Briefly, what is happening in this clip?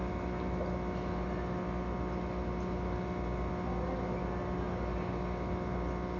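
Steady electric hum of aquarium equipment running, made of several fixed tones.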